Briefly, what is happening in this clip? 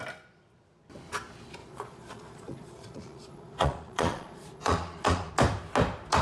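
Hammer driving nails into wooden wall framing and blocking.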